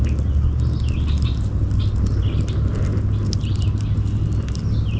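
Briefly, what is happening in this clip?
Birds chirping in many short, repeated calls.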